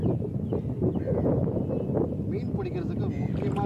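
Wind rumbling on the microphone, with indistinct voices talking.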